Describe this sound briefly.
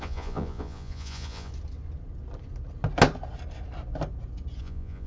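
Handling noises at a table: intermittent rustling and scraping of trading cards and their packaging.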